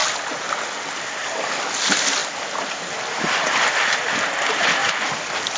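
A low wind rumble on the microphone cuts off just after the start. Then sea water rushes and splashes around a boat moving through choppy water: a steady hiss with a few louder surges.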